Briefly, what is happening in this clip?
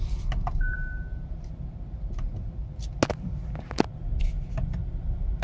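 Two short dashboard warning beeps in an electric car's cabin.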